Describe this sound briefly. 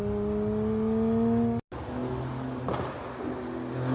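Porsche 911 GT3 flat-six accelerating hard.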